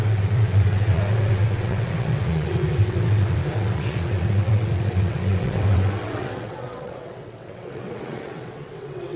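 A low, steady mechanical hum or drone that drops away about six seconds in.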